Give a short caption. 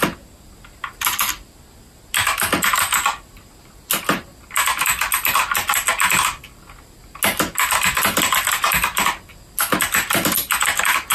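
Leobog K21 mechanical keyboard with blue switches being typed on.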